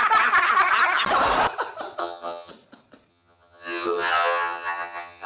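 Several men laughing hard together for about two seconds. After a quiet gap, another stretch of voice comes in near the end.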